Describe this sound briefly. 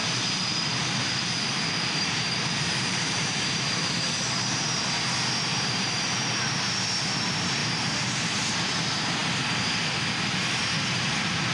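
Canadair CT-114 Tutor jets taxiing past, their J85 turbojet engines running steadily with a high whine over a loud rush.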